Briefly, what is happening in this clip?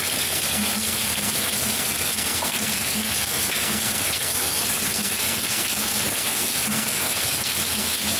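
Steady rain falling: an even hiss of drops at a constant level, with many small drop hits through it.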